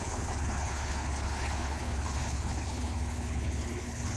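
Steady low rumble of wind buffeting the microphone, with the faint, steady hum of a passing motorboat's engine underneath.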